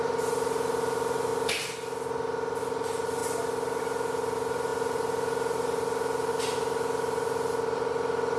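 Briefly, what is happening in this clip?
A motor-driven workshop tool running steadily with a high whine over a hiss.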